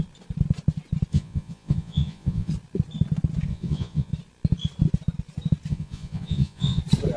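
Handling noise from a handheld phone jostled against clothing as it moves: a dense, irregular run of short low thumps and rubbing, with a few faint high blips.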